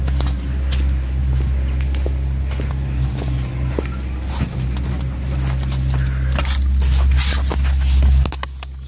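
Footsteps walking around a car, with scattered clicks and rustles from handling, over a steady low hum.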